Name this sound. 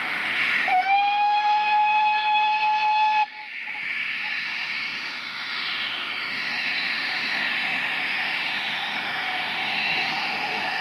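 steam locomotive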